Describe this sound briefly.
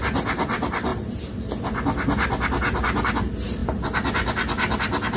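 A coin scratching the coating off a paper instant lottery ticket in rapid strokes, in about five spells with short pauses between.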